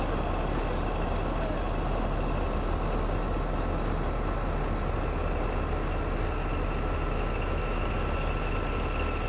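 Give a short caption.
Diesel locomotive engine idling steadily with a constant high whine.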